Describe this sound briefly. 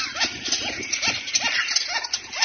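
Cormorant chick begging on the nest.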